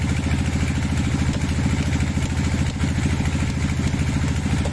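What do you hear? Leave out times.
Band sawmill running with a steady, unchanging engine-like drone.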